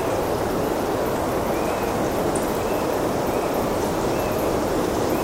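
Pine forest ambience: a faint, steady rushing background with short, soft bird chirps repeating about once a second and tiny high ticks scattered through.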